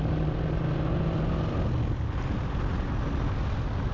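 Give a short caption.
Motorcycle engine running at low road speed, its pitch rising and falling with the throttle, with road and wind noise.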